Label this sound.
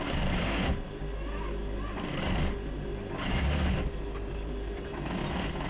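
sewing machine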